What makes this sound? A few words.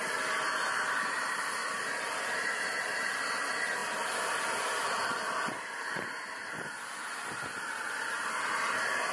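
compressed air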